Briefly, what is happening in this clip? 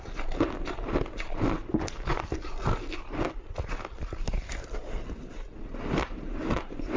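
Close-miked chewing of crushed ice: a fast, unbroken run of crisp crunches and crackles as mouthfuls are bitten.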